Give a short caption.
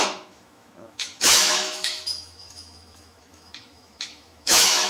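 Crosman AK1 CO2 BB rifle firing single shots on semi-auto with blowback.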